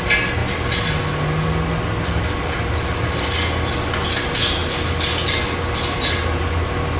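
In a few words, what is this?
metal parts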